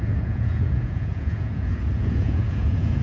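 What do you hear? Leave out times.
Freight train passing close: the lead diesel-electric locomotives' engines drone loudly, with high ringing tones breaking in and out.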